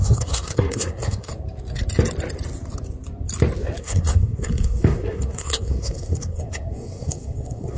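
Thin aluminum foil crinkling as a small strip is wrapped by hand around a screw, with sharp crackles about every second and a half.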